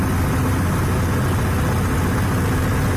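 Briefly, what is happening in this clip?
Heavy engine running steadily at one constant speed, a loud, even, deep drone with no change in pitch.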